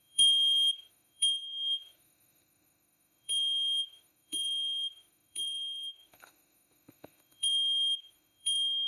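FireX smoke alarm sounding its test alarm: loud, high-pitched beeps of about half a second each, in the temporal-three pattern of three beeps, a pause, then three again. The last group near the end stops after two beeps.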